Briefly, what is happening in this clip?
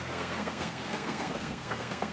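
Boat motor running steadily while the hull pushes through thin broken ice.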